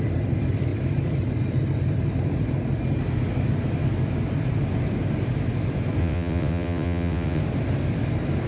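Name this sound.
boat engine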